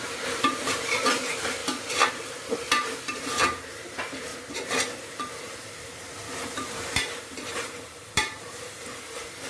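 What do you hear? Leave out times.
Onion, tomato and green chillies sizzling in oil in a pressure cooker pot while being stirred with a ladle.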